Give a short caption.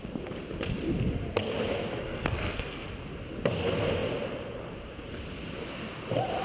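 Ice hockey skates carving and scraping on the ice, heard through a helmet-mounted camera with rushing air and knocking on the mount, and sharp stick-and-puck clacks.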